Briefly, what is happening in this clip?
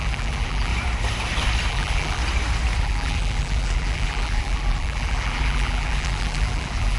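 Steady low engine drone of a large container ship moving past close by, under a heavy rumble of wind on the microphone, with faint water splashing against the breakwater.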